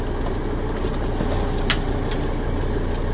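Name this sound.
boat engine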